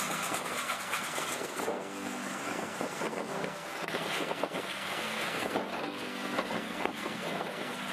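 An engine running steadily, with wind buffeting the microphone.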